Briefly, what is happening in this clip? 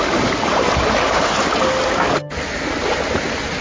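Shallow stream rushing over stones.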